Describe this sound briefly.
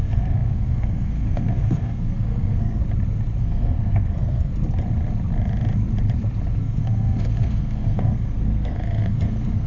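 Outboard motor of a small inflatable boat running steadily, a constant low hum, with a rush of water and wind over it.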